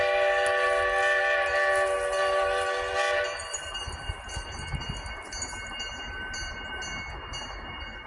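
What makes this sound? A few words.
train whistle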